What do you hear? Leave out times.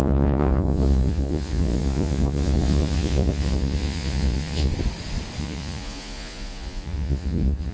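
Loud, steady low rumble inside a top-deck bus running along the concrete track of a guided busway.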